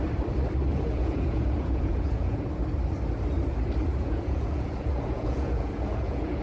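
MTR M-Train electric multiple unit running through a tunnel, heard inside the passenger car: a steady, heavy low rumble of wheels and running gear on the track, easing slightly near the end.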